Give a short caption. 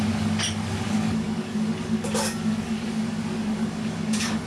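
Steady low hum of commercial kitchen equipment.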